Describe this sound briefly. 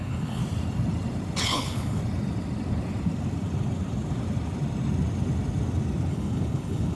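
Freight train of autorack cars rolling past: a steady low rumble of wheels on rail, with a few brief high tones.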